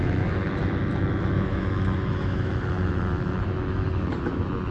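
A small aircraft engine running with a steady drone, its pitch easing down slightly over the first few seconds.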